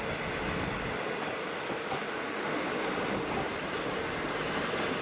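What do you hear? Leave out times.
Diesel-hauled passenger train passing close by at speed.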